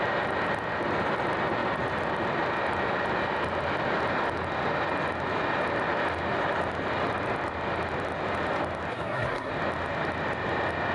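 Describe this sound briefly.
Steady rushing cabin noise of an Italo ETR 575 (Alstom AGV) high-speed train running at speed, with a thin steady whine held throughout.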